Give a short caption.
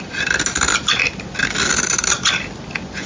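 Knife blade shaving curls off an old, dry bar of Svoboda-factory soap held in the hand.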